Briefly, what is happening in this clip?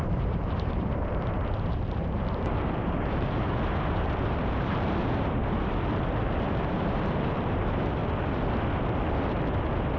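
Steady heavy wind buffeting on the microphone, mixed with the rush of water under a windsurf board sailing at speed.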